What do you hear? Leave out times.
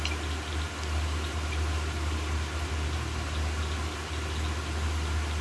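A steady low mechanical hum or rumble.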